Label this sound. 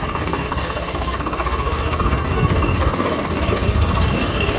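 tractor engine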